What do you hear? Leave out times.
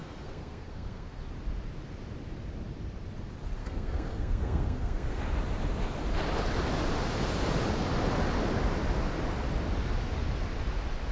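Sea surf breaking and washing up a sandy beach, with wind buffeting the microphone in a steady low rumble.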